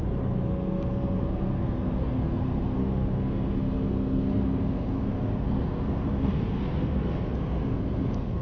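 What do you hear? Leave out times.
MINI John Cooper Works GP's 306 hp turbocharged 2.0-litre four-cylinder engine, heard from inside the cabin, launching from a standstill under launch control and accelerating flat out.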